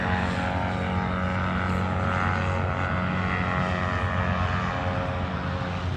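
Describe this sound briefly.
Paramotor engine and propeller running in flight overhead. The pitch and loudness rise and fall several times.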